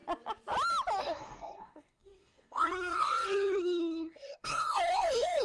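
A small child squealing and shrieking with laughter: several high, drawn-out calls, the last with a wavering, up-and-down pitch.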